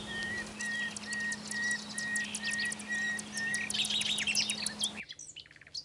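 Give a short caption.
Common nightingale singing, faint.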